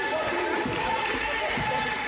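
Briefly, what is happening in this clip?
Basketball game play in a large gym: a ball bouncing on the court floor, sneakers squeaking and players' voices calling out, all echoing in the hall.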